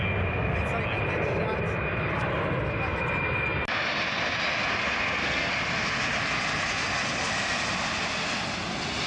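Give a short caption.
Boeing C-17 Globemaster III's four turbofan engines running as the transport jet rolls on the runway and flies low past with its gear down, a steady whine over a deep rumble. The sound changes abruptly several times where the footage is cut.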